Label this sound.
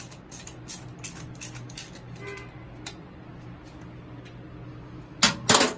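intake manifold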